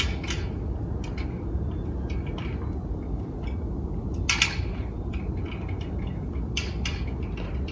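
Steady low outdoor rumble, with scattered faint short ticks over it.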